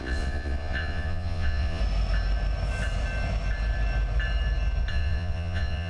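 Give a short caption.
Two Canadian National SD70M-2 diesel locomotives, EMD 710 prime movers, rumbling as they move a cut of cars at low speed.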